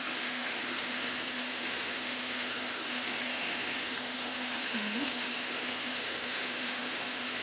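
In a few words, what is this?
frying chicken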